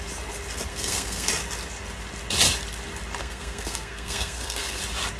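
Soft rustling of clothing as a pair of wide-leg trousers is pulled on and the fabric handled, with a brief louder swish about halfway through, over a faint low hum.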